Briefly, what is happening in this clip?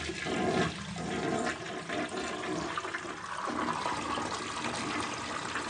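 Gerber Avalanche toilet flushing at full power: water rushes through a 3-inch flush valve, fitted in place of the stock valve, into the bowl and down the drain. The tank is filled to its maximum level.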